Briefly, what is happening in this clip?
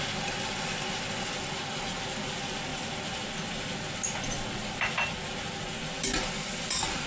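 Meat sizzling in a stainless steel wok.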